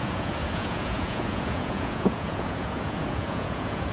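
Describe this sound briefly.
Low rumble of a car heard from inside the cabin as it drives through a flooded street.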